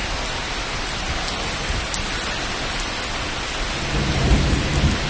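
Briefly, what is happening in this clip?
Rain falling steadily on woodland foliage, faint, with scattered drop ticks.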